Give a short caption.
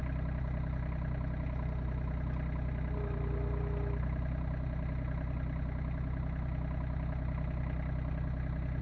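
RK25 compact tractor's diesel engine running steadily while its BH6.7 backhoe digs, with a higher whine that comes and goes several times.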